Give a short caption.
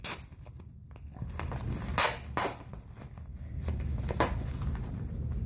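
Masking tape ripping off the roll as it is wound around a head.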